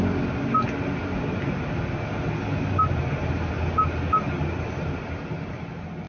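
Short touch-confirmation beeps from a Hyundai Stargazer's head-unit touchscreen as its menu buttons are pressed: four brief beeps of the same pitch, the last two in quick succession, over a low steady cabin hum. The sound cuts off abruptly to silence just before the end.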